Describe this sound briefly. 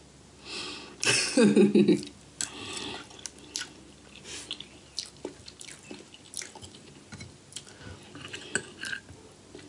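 Close-miked eating sounds.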